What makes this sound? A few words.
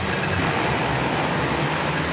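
motorcycle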